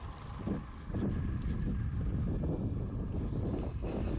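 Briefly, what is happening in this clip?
Gusty wind buffeting the microphone, heavy at the low end.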